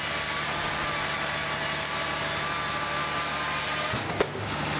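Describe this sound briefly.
Wood-Mizer LT40 hydraulic portable band sawmill running steadily, engine on, with a few short knocks and a few abrupt shifts in the sound as the clips change.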